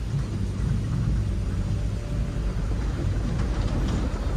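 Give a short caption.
Steady low outdoor rumble at the water's edge.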